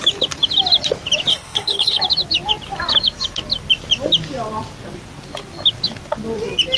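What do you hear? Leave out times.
Young chicks peeping.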